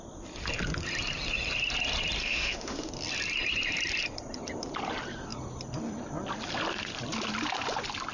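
A spinning reel being cranked as a hooked bass is reeled in, with the fish splashing at the water's surface near the end.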